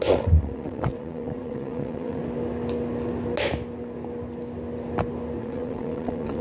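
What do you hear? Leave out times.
Bubblegum being chewed close to the microphone: wet, squishy mouth clicks and smacks.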